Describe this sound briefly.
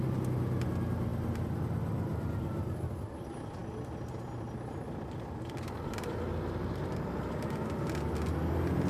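Detroit Diesel Series 60 engine of a 2002 MCI D4500 coach heard on board, pulling away under load. Its note rises.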